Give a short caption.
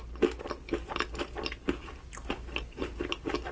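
Close-miked chewing of a bite of Lotus Biscoff ice cream bar, its chocolate and biscuit-crumb shell crunching between the teeth in many quick, irregular crackles.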